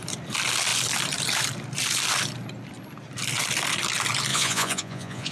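Plastic bags of frozen fish rustling and crinkling in several irregular bursts as they are handled in a freezer bin.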